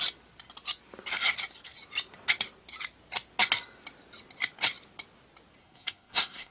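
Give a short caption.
Steel table knife and fork scraped against each other in many quick strokes, like a knife being sharpened, with sharp metallic rasps and clinks.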